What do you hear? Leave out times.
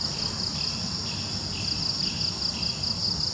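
Steady, high-pitched insect chorus with a fast pulse. Short runs of a lower, rapid chirping come in a few times. A low steady rumble runs underneath.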